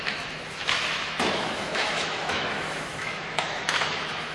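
Ice hockey play in an arena: about eight irregular sharp knocks of sticks and puck, some against the boards, echoing over a steady low hum and crowd murmur.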